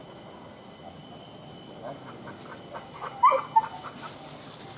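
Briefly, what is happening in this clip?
Hunting dogs whimpering and yipping faintly.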